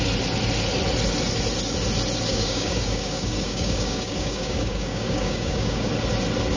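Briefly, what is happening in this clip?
Sliced onions sautéing in oil in a nonstick skillet, stirred with a silicone spatula: a steady sizzling hiss over a constant low rumble.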